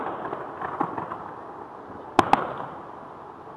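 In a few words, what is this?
fireworks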